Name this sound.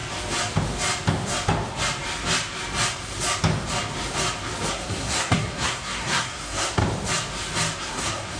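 power hammer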